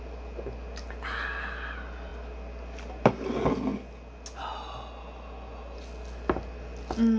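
A woman drinking from a soda can, with short grunts and groans of disgust after eating a quail egg. Two sharp knocks come about three and a half and six and a half seconds in.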